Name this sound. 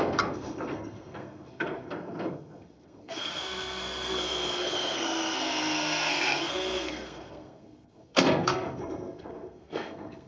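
press tool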